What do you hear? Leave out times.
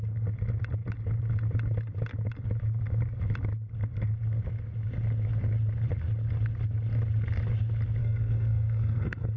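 Rotax 582 two-stroke engine and propeller of a Kitfox ultralight running steadily in flight, a constant low drone with wind rushing over the microphone.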